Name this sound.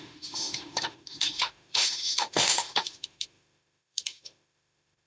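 paper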